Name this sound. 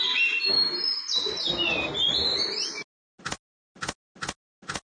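nail gun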